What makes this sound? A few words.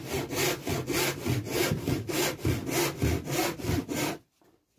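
hand saw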